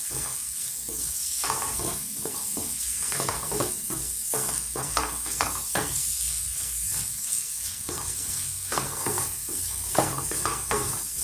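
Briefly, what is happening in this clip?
Sliced onions sizzling in a hot wok, with a steady hiss.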